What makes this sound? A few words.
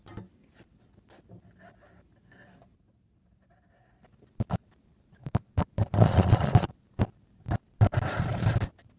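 hand saw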